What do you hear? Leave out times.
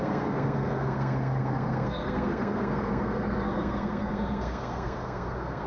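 Road traffic noise from passing vehicles on a busy road.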